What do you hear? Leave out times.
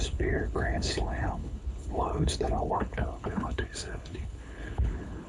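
A man whispering softly in short, breathy phrases.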